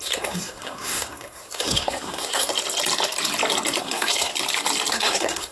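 Chicken broth poured from a measuring cup into a pot of thick gumbo: a faint, steady splashing trickle.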